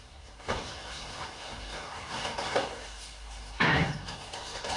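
Objects being handled by hand: rustling and scraping, with one sharp knock a little under four seconds in.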